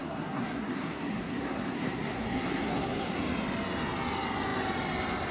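Radio-controlled model airplane flying overhead, its motor and propeller giving a thin whine that rises in pitch to a peak about halfway through and then falls away.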